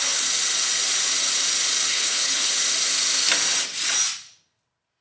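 Bosch cordless drill running steadily at speed as it drills a hole through the sheet-metal mounting plate and channel, then a short second burst before it stops.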